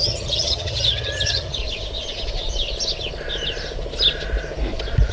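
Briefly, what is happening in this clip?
Many small birds chirping in a dense, continuous chorus, with a steady low hum underneath and a few soft knocks.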